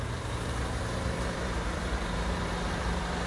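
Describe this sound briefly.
Chevrolet Orlando's diesel engine idling steadily, started to recharge a battery run down after days parked.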